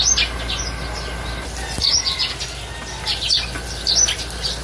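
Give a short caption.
Small birds chirping over and over in short high calls, over a low steady hum.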